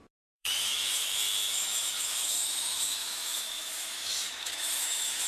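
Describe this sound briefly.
A high-speed handheld power tool running with a steady high whine in two long stretches.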